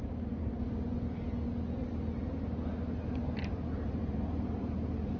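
Steady low rumble and hum of machinery in an underground rail station, with a couple of brief, faint high-pitched clinks a little past the middle.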